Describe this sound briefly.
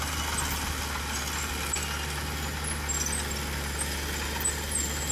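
Heavy diesel engines of road-building machinery, a crawler bulldozer and a truck, running with a steady low hum.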